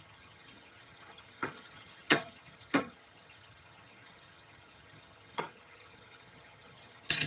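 Slotted spatula knocking and scraping against a frying pan as a saucy sardine-and-broccoli dish is stirred: about six separate clacks, with a close pair near the end, over a faint steady background.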